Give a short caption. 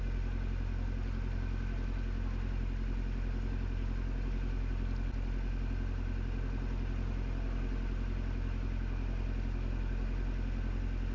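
Boat taxi's engine running steadily, heard from on board.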